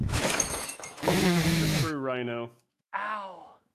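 A large Lego Millennium Falcon model smashing as a man falls into it: a loud crash of plastic breaking and pieces scattering for about two seconds, with the man shouting over the second half. Two shorter cries from him follow.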